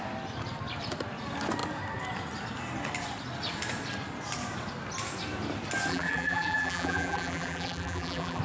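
Cardboard packaging and a plastic metal-detector search coil being handled, with scattered light knocks and rustles. A bird gives one long call about five and a half seconds in.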